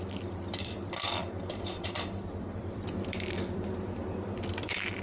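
Crisp non-fried chakali, a rice-flour spiral snack, being snapped and crumbled between the fingers: scattered small crackles, with a sharper crunch about four and a half seconds in.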